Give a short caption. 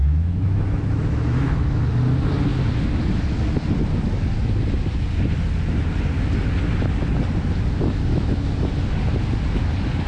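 Dodge Challenger R/T's 5.7-litre HEMI V8 pulling the car uphill with a deep, steady drone.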